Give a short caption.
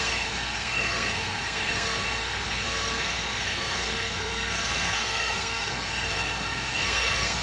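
Handheld electric heat gun running with a steady fan whine, blowing hot air over a freshly brushed coat of encaustic wax to fuse it into the paper.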